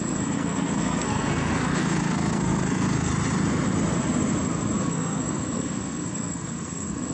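A passing engine: a low hum that grows to its loudest about two and a half seconds in, then slowly fades away.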